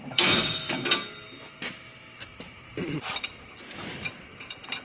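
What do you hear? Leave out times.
Pneumatic impact wrench running down the new U-bolt nuts that clamp the rear axle, lift block and leaf spring together.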